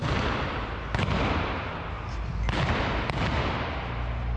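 .45 caliber pistol firing black-powder mounted-shooting blanks from horseback: four sharp shots at uneven spacing, the first two about a second apart and the last two about half a second apart. Each shot echoes around the indoor arena.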